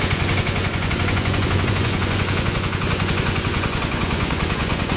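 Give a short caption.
Diesel engine of a paddy threshing machine running steadily under load, with a loud, rapid exhaust rattle, while rice stalks are fed through its threshing drum.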